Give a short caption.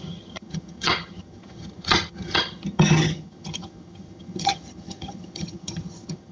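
Scattered close-up taps, knocks and clicks of hands handling a plastic blender cup, a plastic tub of strawberries and a kitchen knife on a wooden cutting board.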